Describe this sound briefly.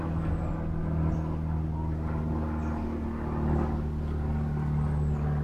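A motor running steadily with a low hum.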